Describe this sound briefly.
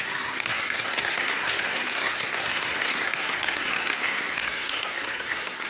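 Concert audience applauding, many hands clapping at once.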